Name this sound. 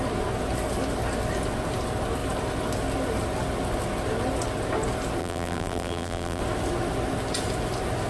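frying food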